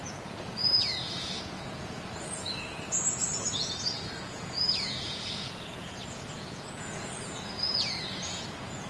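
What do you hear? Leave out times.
Small birds chirping, many short, high calls with quick falling notes.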